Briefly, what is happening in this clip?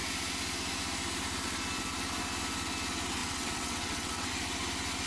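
Large band saw running steadily as teak boards are fed through its blade and ripped lengthwise.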